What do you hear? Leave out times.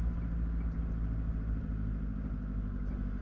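Open-sided safari vehicle's engine running steadily as it drives along a track through tall grass, with a low rumble beneath.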